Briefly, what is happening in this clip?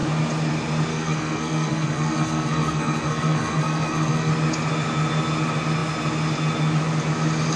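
A steady mechanical hum, like a fan or air-conditioning unit.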